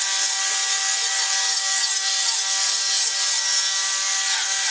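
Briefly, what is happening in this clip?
Corded electric angle grinder with a sanding disc running steadily while sanding pine boards, a constant motor whine with the rasp of the disc rubbing on the wood.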